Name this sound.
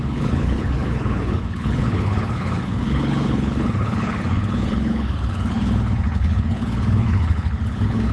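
motorcycle engine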